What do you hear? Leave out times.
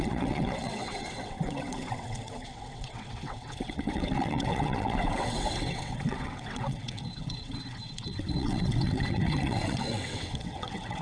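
Scuba diver breathing through a regulator, heard underwater.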